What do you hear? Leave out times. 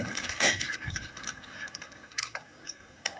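Plastic toy train parts handled and fitted back together on a hard tabletop.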